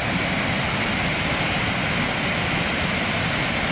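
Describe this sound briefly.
Steady rush of a fast-flowing stream in spate, one even wash of water noise.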